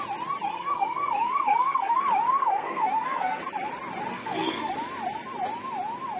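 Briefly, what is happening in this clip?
Passenger train coaches rolling past on the track, a steady rumbling noise.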